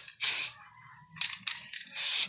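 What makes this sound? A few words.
spray can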